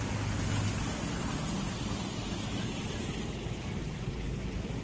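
Two small portable engine-driven water pumps running steadily, their outlets gushing water into the canal as they dewater a jumbo-bag cofferdam.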